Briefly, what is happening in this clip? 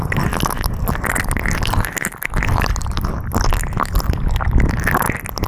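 Binaural ASMR ear-cleaning sounds: dense crackly scratching and rubbing right at both ears of a binaural microphone, with a low rumble, standing for tentacles cleaning both ears.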